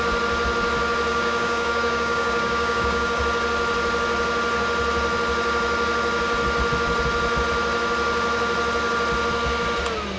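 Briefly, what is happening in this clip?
Wood lathe running steadily with a felt buffing wheel in its chuck, a whine made of several steady tones while a resin dragon's egg is held against the wheel and polished.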